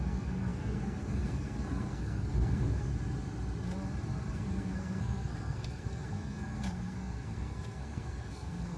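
Steady road and engine noise of a car being driven, heard from inside the cabin: a continuous low rumble of tyres and engine.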